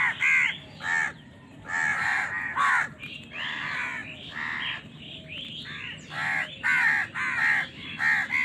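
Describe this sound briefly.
A flock of house crows cawing over food, many loud calls following one another and overlapping, with only brief pauses.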